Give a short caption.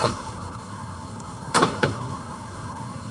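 A chef's knife sawing through a toasted-bread sandwich.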